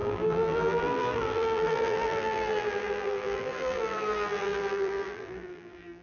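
Superbike engines at high revs on a race circuit: a high-pitched engine note rising in pitch, then holding high with small dips, and fading away about five and a half seconds in.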